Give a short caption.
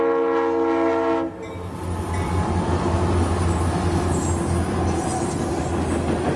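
Leslie RS3L three-chime air horns on EMD SD60I freight locomotives sounding three blasts.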